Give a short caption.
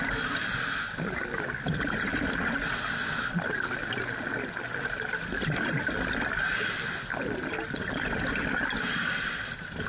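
Scuba diver breathing through a regulator underwater.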